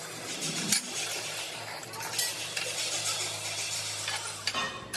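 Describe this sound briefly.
Oxy-fuel cutting torch hissing as it cuts steel plate.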